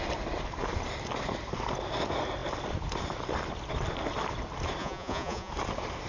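Irregular light crunching and clicking of movement over gravelly earth and cracked concrete, with wind rumbling on the microphone.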